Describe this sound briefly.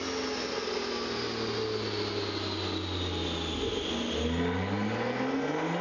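BMW M140i's turbocharged B58 straight-six, through a stainless steel performance exhaust with de-cat downpipe and the exhaust flap closed, revving hard on a chassis dyno.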